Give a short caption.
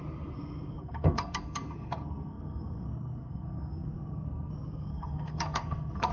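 Ratcheting torque wrench with a 14 mm socket clicking in four short runs as the oil drain plug is tightened, the head ratcheting back between strokes, over a faint steady hum.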